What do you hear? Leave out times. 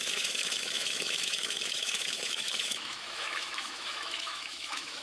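Water running and splashing, with short breaks a couple of times.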